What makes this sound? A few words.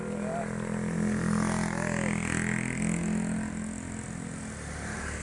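vehicle engine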